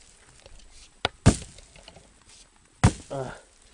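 Axe chopping wood: two sharp strikes of the blade into the wood, about a second and a half apart.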